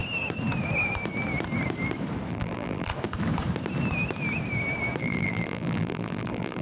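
Fireworks display: a rapid barrage of aerial shell bursts, one bang after another. Twice a high whistle sounds for about two seconds, falling slightly in pitch.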